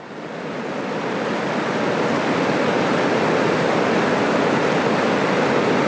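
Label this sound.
stream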